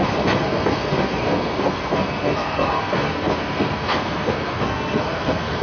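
Freight train's flatcars rolling past close by, their steel wheels clattering over the rail joints in a steady clickety-clack.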